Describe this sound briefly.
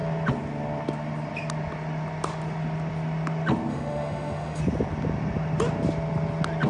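Slinger Bag tennis ball machine running with a steady motor hum, broken by several sharp knocks of tennis balls being launched and struck by a racket.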